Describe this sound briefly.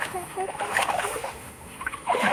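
Shallow river water sloshing and trickling as someone wades and scoops for small fish and shrimp.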